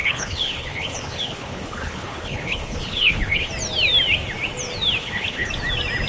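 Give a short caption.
Songbirds singing: sharp down-slurred whistles repeated in small groups throughout.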